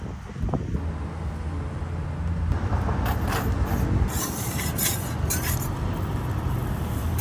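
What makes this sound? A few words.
squeeze bottle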